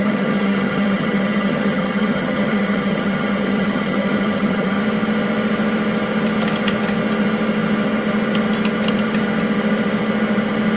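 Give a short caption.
IBM PC AT running: the steady whir and hum of the system unit with its Seagate ST-4038 MFM hard drive spinning, holding several steady tones.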